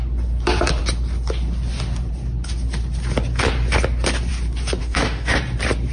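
A deck of oracle cards being shuffled and handled by hand: irregular card snaps and riffling rustles, starting about half a second in.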